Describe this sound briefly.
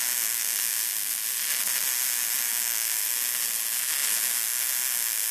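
Wire-feed welder's arc crackling and sizzling steadily as one continuous bead is run.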